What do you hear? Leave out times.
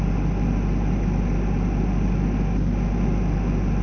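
Steady low mechanical hum with a faint even hiss, unchanging throughout.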